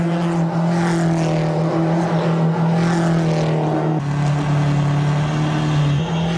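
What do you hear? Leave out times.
Subaru Impreza WRX STI rally car's turbocharged flat-four engine held at a steady pitch while the car spins donuts on tarmac, tyres scrubbing.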